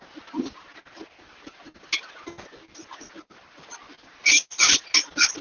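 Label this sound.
animal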